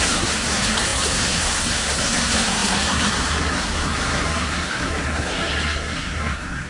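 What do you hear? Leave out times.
Wind rumbling on the microphone.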